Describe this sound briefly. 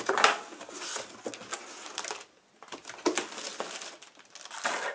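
Cardboard box opened and unpacked by hand: an irregular run of cardboard flaps scraping, folding and knocking, with plastic packaging rustling as the contents are lifted out.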